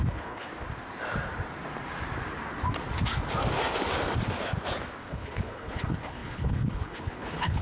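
Footsteps on a tiled floor and the rustling of a waterproof jacket held close to the microphone while walking: irregular low thumps with rustling between them and a sharp knock near the end.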